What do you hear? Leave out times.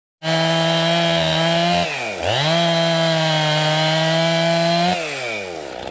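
Gas chainsaw engine repeatedly revving up to full speed, holding, and dropping back, again and again.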